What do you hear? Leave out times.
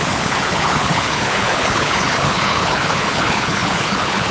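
Stream flowing over rocks.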